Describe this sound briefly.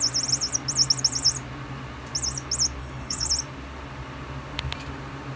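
Battery-powered mouse toy chirping in rapid high trills, in short bursts on and off as the kittens bat and grab it.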